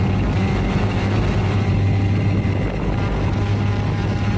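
Quadcopter drone's propellers and motors running steadily, heard through the drone's own onboard microphone as a loud, even hum made of a strong low tone with many higher tones above it.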